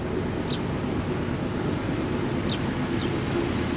Soundscapes > Other
Field recording of a passing CSX intermodal train in Ridgefield Park, NJ. Recorded with a Zoom H9 Essential recorder. Audio edited in AVS Audio Editor.